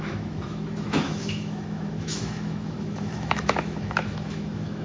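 Plastic pouch of Himalayan pink salt crinkling and rustling as it is handled, with a quick cluster of small sharp ticks about three and a half seconds in as salt is taken out by hand.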